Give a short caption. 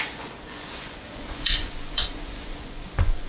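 Light metallic clicks and small knocks from the steel chuck body of a homemade tap ratchet and a small steel part being handled and fitted together.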